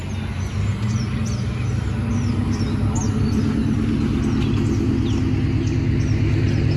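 An engine running steadily and slowly growing louder, with a bird chirping in a quick series of short high calls over it.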